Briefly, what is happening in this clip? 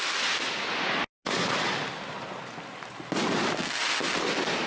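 6-inch canister firework shell bursting.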